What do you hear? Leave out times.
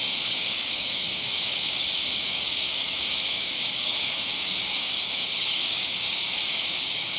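Chorus of summer cicadas: a dense, high, steady hiss that holds without a break.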